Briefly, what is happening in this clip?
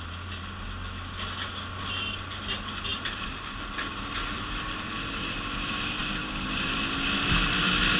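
Motorcycle riding through traffic.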